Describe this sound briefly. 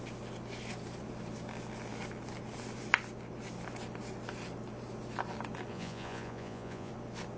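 Plastic sauce pouch crinkling as it is squeezed out over food, with a few sharp little clicks over a steady low hum.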